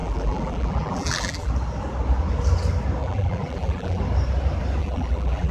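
A steady low outdoor rumble, with a short papery rustle about one and a half seconds in and a fainter one a second later, as the pages of a book are leafed through.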